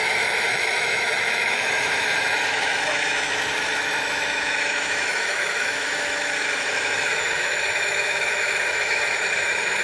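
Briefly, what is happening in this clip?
Radio-controlled model wheel loader driving and working its bucket.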